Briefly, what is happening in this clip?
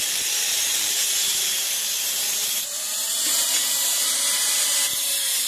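Angle grinder with a cutting disc grinding steel: a steady motor whine under a high hiss of abrasion, the pitch sagging briefly a few times as the disc bites.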